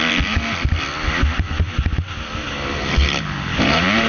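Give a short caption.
Motocross dirt bike engine revving hard and falling away again and again as the rider races, shifting and throttling through the turns and jumps, with clattering knocks from the rough track.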